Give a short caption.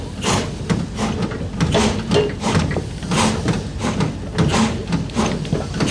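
Small narrow-gauge steam tank locomotive working under load: quick, even exhaust beats over a steady hiss of steam from open cylinder drain cocks.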